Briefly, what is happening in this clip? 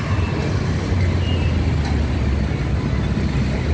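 City street traffic.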